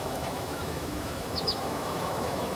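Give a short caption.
Livestock bleating faintly.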